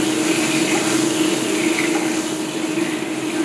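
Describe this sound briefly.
Duck breast sizzling in hot fat in a stainless steel frying pan while a spoon bastes it.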